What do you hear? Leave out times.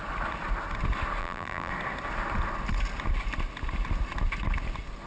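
Tyres of a steel hardtail mountain bike rolling over a dry, rocky dirt trail, with wind buffeting the microphone and a few sharp knocks as the bike hits rocks and bumps.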